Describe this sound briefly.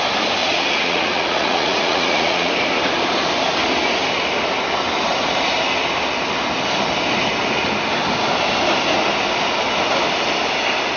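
Freight train of loaded container flat wagons rolling past at speed: a steady rushing rumble of steel wheels on the rails.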